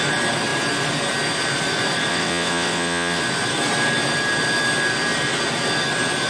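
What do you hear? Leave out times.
Automatic powder-liquid intensive mixer running, churning a batch of white powder: a loud, even whir with a steady whine on top.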